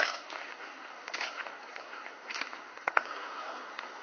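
Footsteps crunching on snow, a few quiet, irregular crunches.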